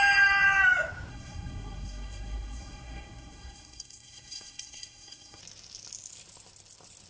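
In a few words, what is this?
rooster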